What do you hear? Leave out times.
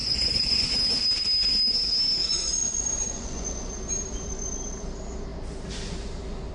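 A passenger railcar pulls into the platform: its rumble builds as it rolls in alongside.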